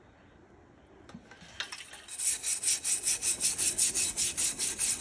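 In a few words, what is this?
brush scrubbing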